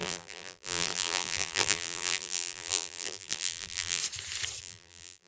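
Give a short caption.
Rummaging through a fabric backpack: the bag and papers rustle and crinkle as a binder is pulled out.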